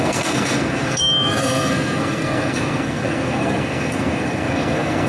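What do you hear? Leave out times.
MF67 Métro train at a station.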